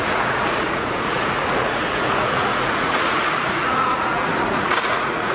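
Steady noise of an ice hockey rink during play, with a faint sharp click about four and a half seconds in.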